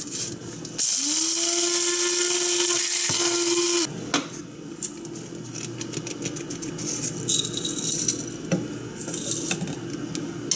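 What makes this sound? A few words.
coffee grinder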